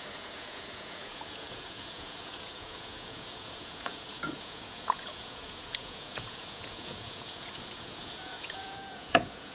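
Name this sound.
goose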